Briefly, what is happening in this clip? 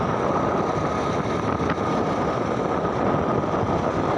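Steady running noise of a moving vehicle on a paved road: engine and road noise with wind on the microphone, and a constant high whine.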